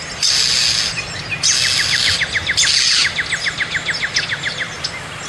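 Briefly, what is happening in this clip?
European starling nestlings begging inside a tree-cavity nest as an adult comes in to feed them: a run of harsh, rasping calls mixed with fast buzzy rattles.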